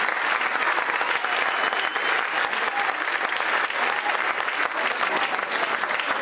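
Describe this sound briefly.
Audience applauding steadily, a dense patter of many hands clapping, with some voices from the crowd mixed in.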